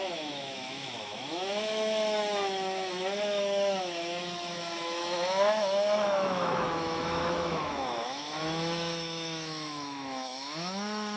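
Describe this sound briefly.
Two-stroke chainsaw carving into a dead palm trunk, its engine note rising and falling again and again as it revs and bogs under load.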